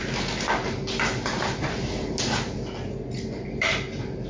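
A few light kitchen clicks and knocks, scattered and separate, the sharpest one near the end.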